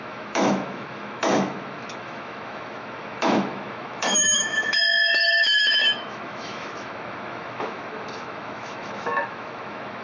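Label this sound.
hammer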